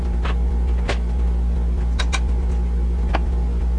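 Steady low background hum, with a few light clicks and taps of a plastic spoon against a steel pot and colander as boiled rice is spooned in.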